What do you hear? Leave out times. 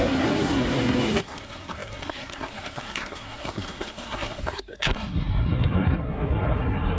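Machine-gun fire.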